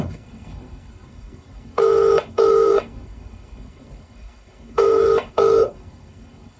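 Telephone ringback tone on a speakerphone, in the British double-ring pattern: two double rings about three seconds apart, with the end of a third at the very start. The call is ringing out, not yet answered.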